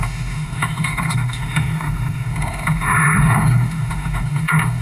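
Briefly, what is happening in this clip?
Motor yacht's engine running steadily on the water, with wind and water noise and occasional sharp knocks.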